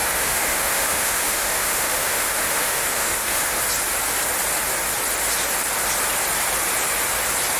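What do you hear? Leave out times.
Heavy rain pouring down steadily, a dense even hiss of rain on the ground and surfaces.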